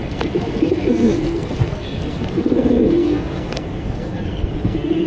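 Domestic pigeons cooing: two low, wavering coos about a second and a half apart, with a few light clicks in between.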